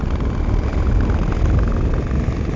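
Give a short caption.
Wind rushing over a helmet camera's microphone on a moving KTM motorcycle, with the bike's engine running underneath, growing louder as the bike picks up speed.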